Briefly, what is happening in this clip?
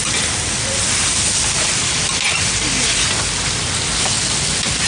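Meat sizzling on a flat griddle while two metal spatulas stir and flip it, with a steady hiss and several sharp clicks and scrapes of the spatulas against the hot plate.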